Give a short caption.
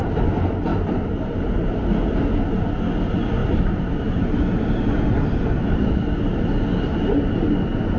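Inside an R160 subway car running between stations.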